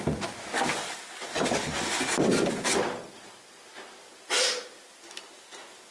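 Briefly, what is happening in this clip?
Close-up handling noise from the camera being adjusted and set in place.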